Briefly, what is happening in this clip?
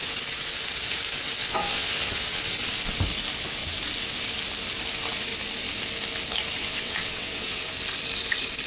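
Butter sizzling as it melts in a hot skillet.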